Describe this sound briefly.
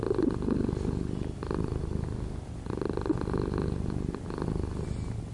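Calico cat purring steadily, recorded up close.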